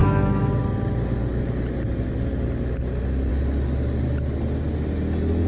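ATV engine running at a steady speed, a low even drone under some rushing noise.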